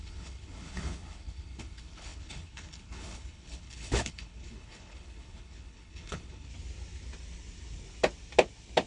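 One sharp knock about three and a half seconds in, then a steady run of about eight sharp strikes near the end, roughly two and a half a second, typical of a tool striking repeatedly.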